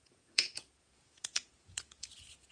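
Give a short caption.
Small plastic containers and packets being handled and opened: scattered sharp clicks and taps.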